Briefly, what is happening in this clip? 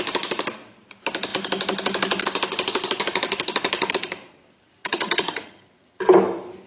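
Rapid, even clicking of a hand-turned ratcheting driver as it turns a bit into a casting pattern bedded in the sand mold, in three runs.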